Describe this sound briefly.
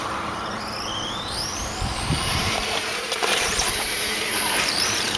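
High-pitched whine of an electric RC car's 9T brushless motor and belt drive, gliding up and down in pitch again and again as it is throttled and backed off through corners.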